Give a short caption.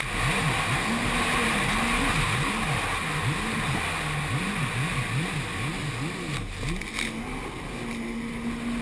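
Runabout jet ski engine running under the rider at speed, its pitch rising and falling over and over as the throttle is worked through turns, with rushing wind and water spray.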